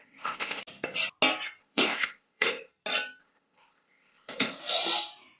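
Steel spoon scraping and clinking against a steel bowl and a steel mixer-grinder jar while scooping thick, chilled ice cream mix. It comes as a run of short scrapes, a pause past the middle, then a longer scrape near the end.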